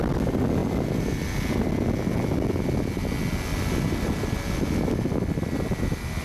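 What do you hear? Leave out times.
Flexwing microlight trike's Cors-Air Black Bull two-stroke engine and pusher propeller running steadily, mixed with wind rushing over the open cockpit, as the trike comes down to land.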